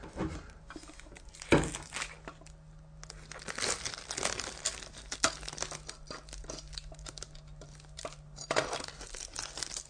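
Clear plastic protective wrap crinkling and tearing as it is peeled off a monitor stand's base and column, with one sharper crackle about one and a half seconds in.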